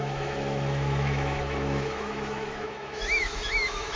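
Small electric motor of a wheeled robotic spy camera humming, then stopping about halfway through. Near the end a guillemot chick peeps three times, each call rising and falling.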